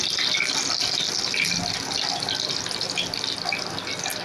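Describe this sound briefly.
Hot oil sizzling and crackling in a frying pan as a tadka of cumin seeds, garlic and dried red chillies fries, with frozen curry leaves just added. The sizzle slowly dies down.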